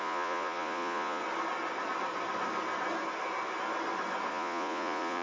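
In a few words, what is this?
lathe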